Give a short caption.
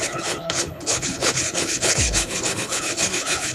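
Small brush scrubbing a laptop LCD panel's driver circuit board clean with thinner: quick, scratchy back-and-forth strokes with a few short pauses.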